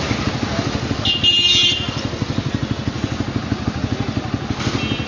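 Motorcycle engine running with a steady, rapid low throb, heard from the rider's seat as the bike rolls through traffic. A short high-pitched horn beep sounds about one and a half seconds in.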